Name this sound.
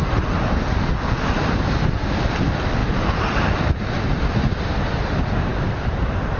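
wind noise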